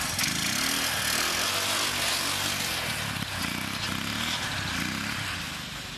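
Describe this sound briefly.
The small engine of a repowered 1969 Roof Palomino lawn-mower mini jeep, running on its first test drive. Its pitch rises and falls several times as the throttle is opened and eased.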